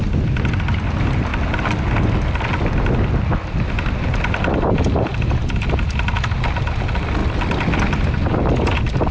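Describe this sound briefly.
Wind buffeting the microphone, with footsteps crunching on gravel.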